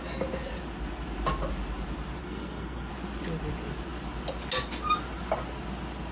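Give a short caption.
Metal spoon scraping and clinking against a wok and a ceramic serving bowl while masala is spooned over cooked mutton chops.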